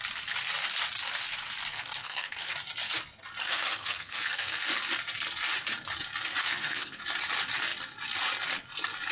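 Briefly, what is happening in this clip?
Clear plastic wrapping crinkling as a roll of bagged diamond-painting drills is handled and unwrapped: a continuous dense crackle with a few louder snaps.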